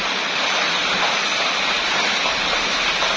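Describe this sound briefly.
Rain falling steadily, a dense, even hiss that does not change.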